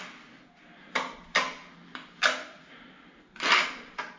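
Steel notched trowel scraping and spreading tile adhesive, in five short strokes spaced irregularly about half a second to a second apart.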